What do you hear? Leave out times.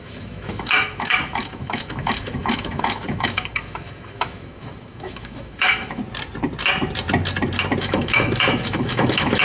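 Hand ratchet with a 14 mm socket clicking in rapid strokes as it runs an alternator mounting bolt in until snug.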